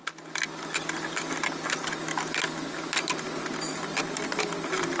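Small round candies being picked up and dropped one after another into clear plastic jars, a run of irregular light clicks and clacks. A steady low hum runs underneath.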